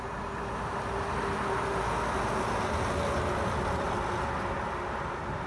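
A heavy milk tanker truck and trailer driving past on the highway: a steady engine drone with tyre and road noise that grows louder as it comes near and passes, then eases slightly near the end.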